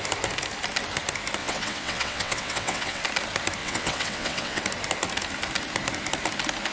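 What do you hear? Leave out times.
HO scale model train running on KATO Unitrack sectional track: a steady rolling hiss with frequent sharp clicks throughout.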